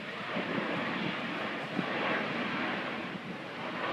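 Jet engine noise from a twin-engine airliner flying low on final approach to land: a broad, even rushing sound that grows louder over the first second and then holds steady as the plane passes.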